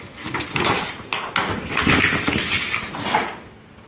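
Paper sheets being handled and turned over, a run of soft rustles and light clicks that drops out briefly near the end.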